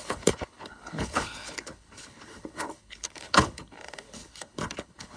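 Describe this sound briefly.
A plastic lower dash panel being handled and pushed into place under a car's dashboard: irregular knocks, clicks and rubbing.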